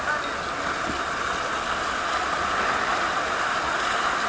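Rushing whitewater of river rapids, a steady noise growing slowly louder as the raft draws nearer.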